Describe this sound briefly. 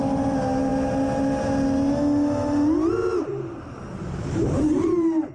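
Four brushless motors of a 5-inch FPV racing quadcopter (T-motor Velox 2207.5, 2550 kV, spinning Gemfan Hurricane 5143 props), heard from its onboard camera: a loud whine whose pitch rises and falls with the throttle.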